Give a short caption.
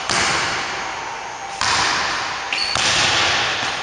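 Basketball bouncing on a hardwood gym floor, repeated dribbles at an uneven pace, each bounce echoing in the hall.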